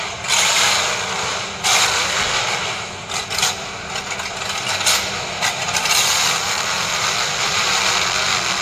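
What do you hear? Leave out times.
HSP Pangolin RC rock crawler's electric motor and geared drivetrain running steadily as it crawls through wet mud and over rocks, with mechanical grinding and clicking from the gears.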